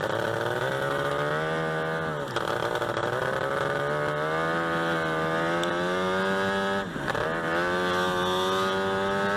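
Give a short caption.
45 hp two-stroke boat engine running hard under way, its pitch climbing and dropping several times as the throttle is worked.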